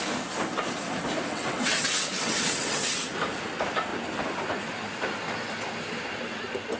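Steam train running, with a scatter of clanks and knocks. A burst of hissing steam comes in about one and a half seconds in and lasts about a second and a half.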